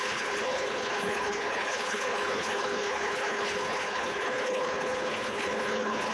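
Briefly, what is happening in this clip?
Electric trolleybus running at a steady speed, heard from inside at the front: an even hum with several fixed tones from its electric drive over the noise of the tyres on the road.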